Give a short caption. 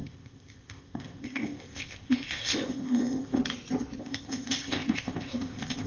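Handling noise of a wall dimmer switch and its wiring.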